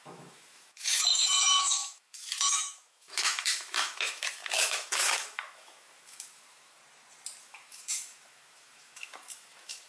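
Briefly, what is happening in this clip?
Kitchen handling sounds: a string of separate clicks, knocks and clinks of dishes, utensils and packaging.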